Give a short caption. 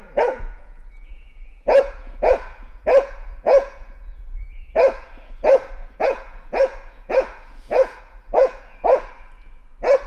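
Grey Norwegian elkhound barking at wild boar.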